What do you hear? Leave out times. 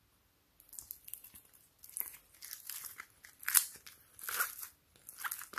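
Small foam beads crunching and crackling as a handful is pressed and squeezed.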